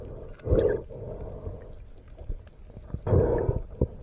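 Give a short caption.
Speargun fired underwater.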